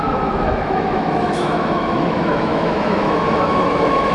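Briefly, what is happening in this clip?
Bombardier MOVIA BART train pulling in along the platform, its rumble overlaid by a steady high whine of several tones while lower tones slide gently down in pitch.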